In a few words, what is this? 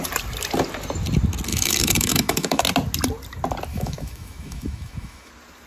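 toy car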